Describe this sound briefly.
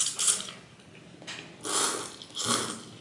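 Noodle soup being slurped and chewed: several loud, hissing slurps of thukpa noodles sucked in from the bowls.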